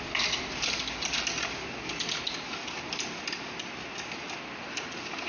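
Rolled colour-paper sticks clicking and rattling against one another and a plastic bottle as they are gathered and spread around it by hand: a quick run of light clicks that thins out after about three seconds.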